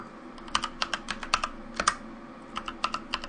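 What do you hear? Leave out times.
Typing on a computer keyboard.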